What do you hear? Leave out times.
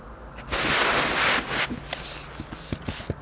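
Computer keyboard typing.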